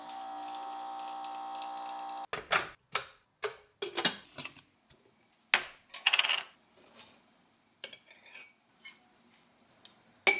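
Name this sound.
tea-making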